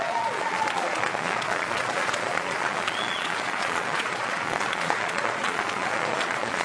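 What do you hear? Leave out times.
Crowd clapping steadily, a dense patter of many hands.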